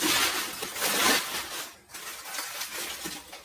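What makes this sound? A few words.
packaging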